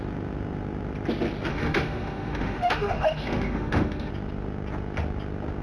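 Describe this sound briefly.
City bus engine idling steadily, heard from inside the driver's cab, with scattered knocks and clatter as the driver gets up from his seat and moves to the open front door.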